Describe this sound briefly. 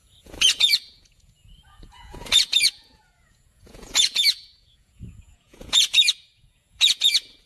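Rose-ringed parakeets calling.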